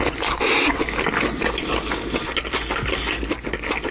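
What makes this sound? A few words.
eating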